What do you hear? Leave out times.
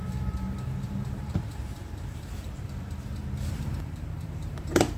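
A clear plastic food-storage lid being pressed onto its tub.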